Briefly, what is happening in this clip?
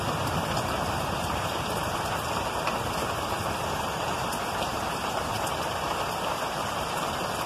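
Steady rain falling during a thunderstorm, an even hiss of drops.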